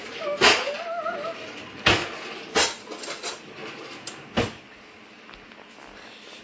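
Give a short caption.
A few sharp knocks and clicks of a metal mixing bowl and utensil being handled while cake batter is poured into a baking dish, with short murmured vocal sounds.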